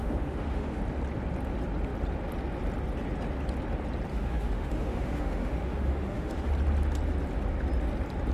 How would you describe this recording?
waltherpark, vogelweide, fm vogel, bird lab mapping waltherpark realities experiment III, soundscapes, wiese, parkfeelin, tyrol, austria, walther, park, vogel, weide, flussgeräusch, fluss, innufer, wellen, autos, motorrad anpruggen, st.